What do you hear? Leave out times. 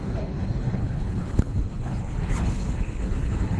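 Steady low rumble of gym room noise, with two sharp clicks.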